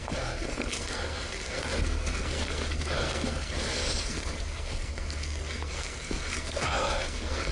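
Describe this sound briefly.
Commencal Meta V4.2 mountain bike rolling over a trail carpeted with dry fallen leaves: a continuous crunching, crinkling rustle from the tyres with scattered knocks and rattles from the bike over bumps, over a low rumble.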